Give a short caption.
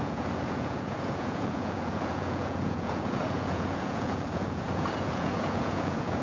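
Harley-Davidson V-twin motorcycle cruising steadily at highway speed.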